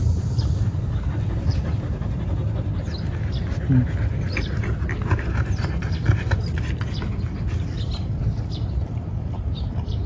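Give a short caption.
Jindo dogs panting and sniffing close by as a young dog greets a puppy nose to nose.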